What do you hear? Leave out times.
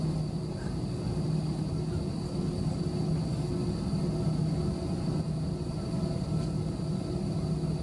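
Airbus A320-214's CFM56-5B turbofan engines at low taxi thrust, heard inside the passenger cabin: a steady low drone with a thin high whine over it.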